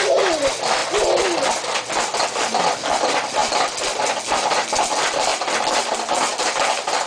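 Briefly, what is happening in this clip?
Baby activity jumper rattling and clattering rapidly and unevenly as the baby bounces in it, its seat, springs and attached toys knocking together.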